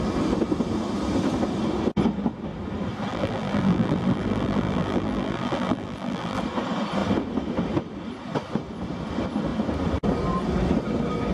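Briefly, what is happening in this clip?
Manx Electric Railway electric tramcar running along the line, heard from inside the car: a steady rumble of wheels on rail, with a few sharp clicks and a couple of brief quieter stretches.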